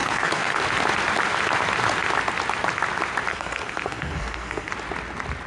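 Audience applauding, the clapping dying down over the last few seconds and then cutting off abruptly near the end.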